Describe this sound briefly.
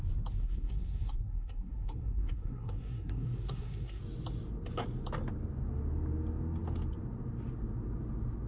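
Cabin sound of a 2024 Volkswagen Golf's 1.5 TSI four-cylinder petrol engine and tyres as the car drives off at low speed.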